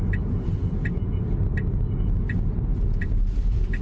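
Low, steady road and tyre rumble inside a Tesla electric car's cabin while it drives, with the turn signal ticking evenly about once every 0.7 seconds.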